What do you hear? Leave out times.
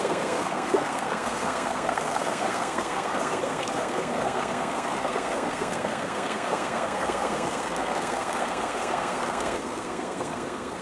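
Shallow river rushing and splashing over rocks in a steady noise.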